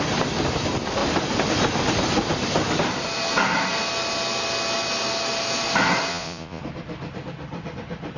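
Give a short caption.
Steam locomotive heard from on board while working a train.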